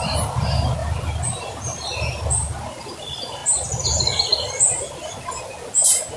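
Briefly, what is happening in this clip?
Several wild birds chirping and calling, many short high calls overlapping one another, with a few sharp clicks in between.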